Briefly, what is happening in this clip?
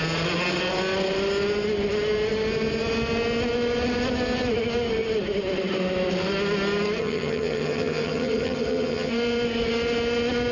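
Racing kart engine at full race pace, heard from on board.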